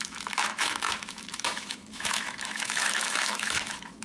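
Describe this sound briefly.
Crumpled kraft packing paper and a plastic mailer bag rustling and crinkling as they are handled, in irregular spells with a short lull.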